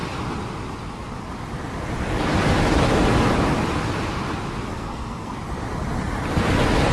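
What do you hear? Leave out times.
Sea surf breaking on a rocky pebble shore.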